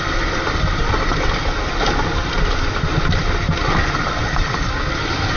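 Motorcycle engine running at low speed as the bike rides a rough, stony dirt trail, with a few sharp knocks about three to four and a half seconds in.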